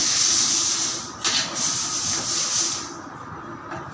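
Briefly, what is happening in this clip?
A screw being turned by hand with a screwdriver, driving a metal spotlight track into the ceiling: a steady, mostly high-pitched noise in two long stretches, with a few sharp clicks in the first.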